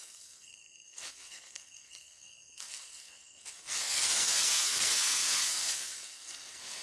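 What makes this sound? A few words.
elephant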